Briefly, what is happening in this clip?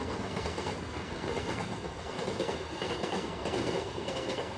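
Container freight train hauled by EL class diesel locomotives passing close by at speed. A long string of loaded container wagons goes past, the wheels clattering steadily and loudly on the rails.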